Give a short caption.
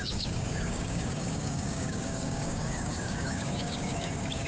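Wild birds calling, with rapid high trills and short falling chirps repeated throughout, over a steady high hiss of outdoor background.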